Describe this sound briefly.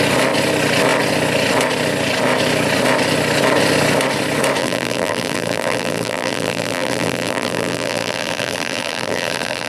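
Scania V8 truck engine idling steadily, heard close at its twin chrome exhaust tips.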